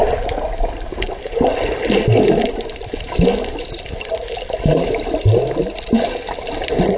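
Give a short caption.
Sea water sloshing and bubbling close to the microphone.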